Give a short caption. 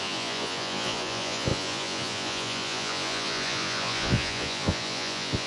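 Steady rushing of water flowing in shallow sheets over flat rock slabs at the top of a waterfall.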